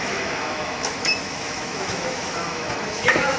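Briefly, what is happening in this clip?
Voices talking in the background over a steady hum.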